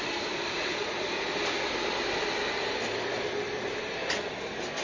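Train running on the rails, a steady running noise with a faint hum, and a few sharp clicks near the end.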